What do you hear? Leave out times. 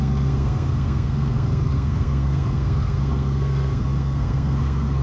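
Robinson R44 helicopter's engine and rotors running steadily as it holds a hover, a steady low drone. Its right skid is being eased onto a sloping ridge.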